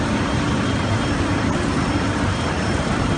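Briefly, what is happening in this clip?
Heidelberg Speedmaster CD 102-5+L five-colour sheetfed offset press with coating unit running.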